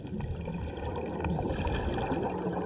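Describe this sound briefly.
Scuba diver breathing through a regulator, recorded underwater.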